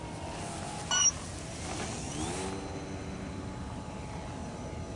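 Radio-controlled foam L-19 Bird Dog model airplane's motor and propeller running low on a slow approach, with one brief sharp sound about a second in. From about two seconds in the motor's pitch rises and then holds steady as the throttle comes up.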